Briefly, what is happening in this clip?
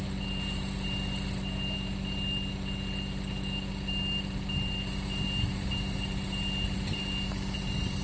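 Engine of a tracked spider crane running steadily at a constant speed.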